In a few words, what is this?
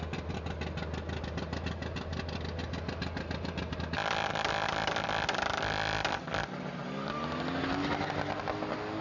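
car engine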